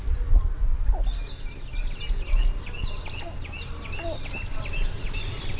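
Insects droning in a steady high buzz, with many short bird chirps scattered over it, under a low, uneven rumble.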